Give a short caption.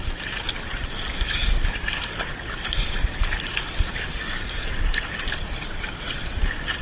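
Kayak paddle strokes on calm, smooth water: the blade dipping in and splashing, with water dripping and trickling off it between strokes.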